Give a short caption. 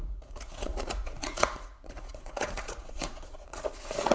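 Cardboard box being opened by hand and a bubble-wrapped item pulled out: irregular rustling, crinkling and scraping of cardboard and plastic wrap.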